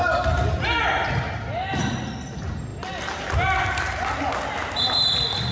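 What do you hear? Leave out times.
Indoor basketball game: the ball bounces on a hardwood gym floor and sneakers squeak in short bursts as players move, with voices in the hall.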